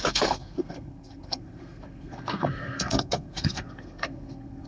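Light clicks and rustling of trading cards and plastic card holders being handled, in a short cluster right at the start and another from about two and a half to four seconds, with a few single ticks later.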